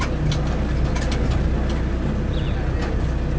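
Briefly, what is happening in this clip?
Safari game-drive vehicle's engine running steadily with a low hum, with scattered clicks and knocks over it.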